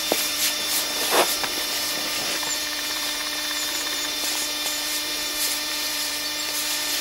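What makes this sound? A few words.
hum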